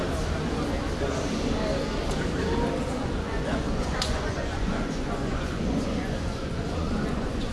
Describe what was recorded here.
The whole U-Bahn trip from Rathaus Neuköln to Alexanderplatz. Binaural recording.